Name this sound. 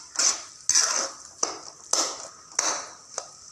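stirring pan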